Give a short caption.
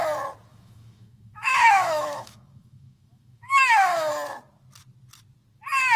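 Snow leopard calling over and over.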